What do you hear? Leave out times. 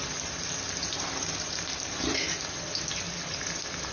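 Chopped onion and ground spices frying in hot oil in a steel kadhai: a steady, high sizzle.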